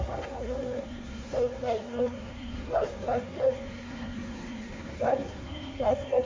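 A dog barking repeatedly in short, sharp barks, mostly in quick runs of three with brief pauses between.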